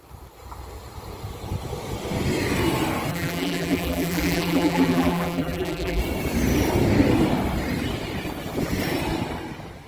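An erixx regional passenger train passes close by, its wheels running on the rails. The sound builds from about one and a half seconds in, stays loud through the middle and fades near the end as the train pulls away.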